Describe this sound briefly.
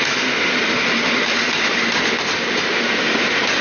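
Koleje Śląskie 14WE electric multiple unit running past, its wheels clacking over the rail joints.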